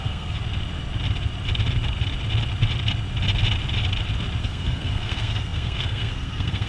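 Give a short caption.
Touring motorcycle's engine running steadily at road speed, a low rumble heard from the rider's seat.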